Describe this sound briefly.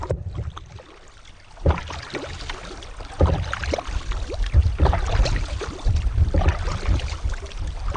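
Canoe being paddled: repeated paddle strokes washing through the water and along the hull, with sharp knocks of the paddle against the gunwale carried through the GoPro's mount, over a low wind rumble on the microphone.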